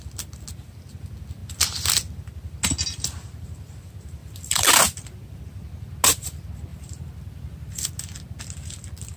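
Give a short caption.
Plastic tape being pulled off a roll and wound around a tree's root ball, in about eight short tearing pulls.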